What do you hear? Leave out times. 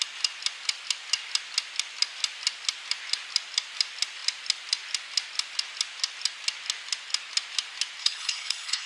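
Clockwork escapement of a mechanical wind-up kitchen timer ticking in a rapid, even rhythm, faint and steady as it counts down.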